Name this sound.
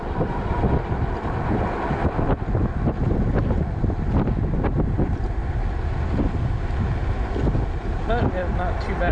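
wind noise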